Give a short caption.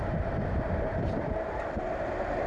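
Race car engines running on the circuit around the pit lane, over a low rumble and scattered knocks.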